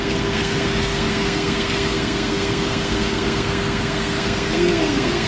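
Beef stir-frying with kroeung lemongrass paste in a pan, a steady sizzle, with a faint steady hum underneath.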